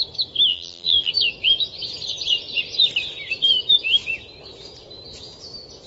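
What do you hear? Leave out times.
A songbird singing in bursts of quick, high warbling phrases.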